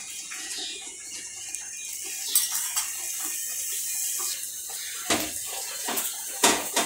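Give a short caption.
A dosa sizzling faintly on a tawa.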